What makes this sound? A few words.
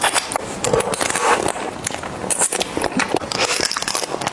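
eating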